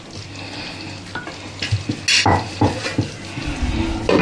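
A ladle stirring and knocking against a kadhai of gravy, with a few sharp knocks about two seconds in, then a metal lid clattering onto the pan near the end.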